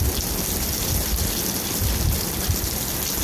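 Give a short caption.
Water spraying onto a garden bed and soil, a steady hiss with low rumbles on the microphone.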